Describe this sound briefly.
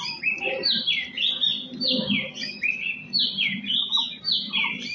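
Small birds chirping in a quick, continuous run of short, high, downward-sliding notes, several birds overlapping.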